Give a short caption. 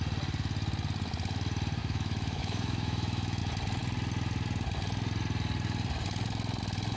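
Small Mitsubishi petrol engine running steadily under load, driving the water bike's propeller through a gearbox and chain.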